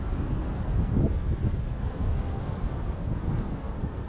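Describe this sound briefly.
Wind buffeting the microphone in gusty low rumbles, over choppy bay water lapping against a concrete seawall.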